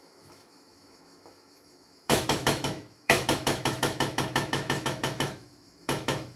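Wooden spoon knocked rapidly against the rim of a metal cooking pot, about nine knocks a second. A short run comes about two seconds in, a longer run of about twenty knocks follows, and a brief run comes near the end.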